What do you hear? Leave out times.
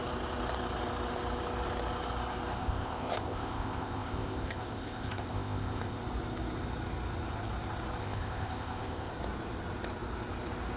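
Detroit DD16 inline-six diesel of a 2016 Western Star 4900SF idling steadily.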